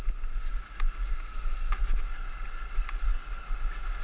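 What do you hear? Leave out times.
Wind buffeting the microphone of a moving action camera, with frequent sharp clicks and rattles as it jolts along a rough dirt track.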